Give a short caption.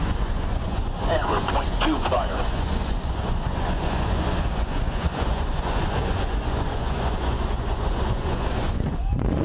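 Wind roaring through the open door of a jump plane in flight, over the steady drone of the aircraft's engine.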